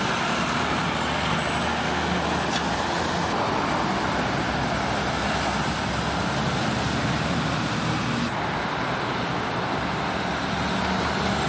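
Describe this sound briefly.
Heavy goods lorries passing close by: diesel engines and tyres over steady road traffic noise.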